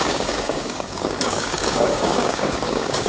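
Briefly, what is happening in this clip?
Skis running and scraping over snow on a downhill run, with wind rushing over the microphone: a steady rushing noise with louder hissing scrapes now and then.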